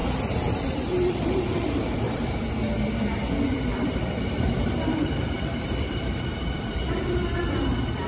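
Tokyu Den-en-toshi Line electric commuter train running along the platform as it pulls into the station: a steady rumble of wheels and running gear with a faint high whine.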